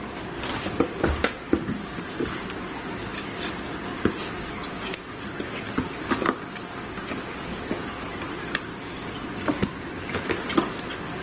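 Kittens pawing, scrabbling at and climbing on a cardboard drink carton on a wooden floor: irregular light scratches and knocks over a steady background hiss.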